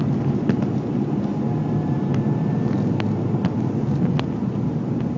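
A car driving along at road speed, heard from inside the cabin: a steady low rumble of engine and tyres, with several short sharp clicks scattered through it.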